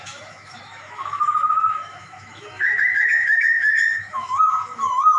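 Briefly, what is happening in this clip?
Poksay Hongkong (hwamei) singing runs of short, swooping mewing notes that copy a cat's meow, one after another in phrases with brief pauses. There are a couple of sharp clicks among them.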